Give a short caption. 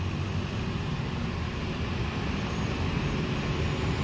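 Background road traffic.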